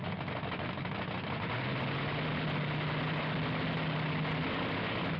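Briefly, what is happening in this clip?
Supercharged nitromethane-burning V8 of a front-engine fuel dragster cackling at idle, loud and uneven.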